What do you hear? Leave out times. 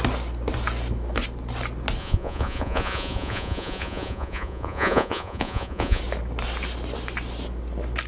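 Close-up sounds of a person biting and chewing pinakbet, a Filipino vegetable stew.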